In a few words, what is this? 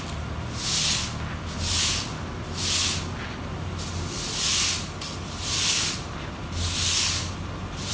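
broom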